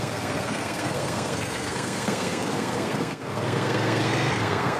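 Motorcycle engine running as the bike rides off, over the steady running of trucks and other road vehicles. A brief drop in the sound comes about three seconds in.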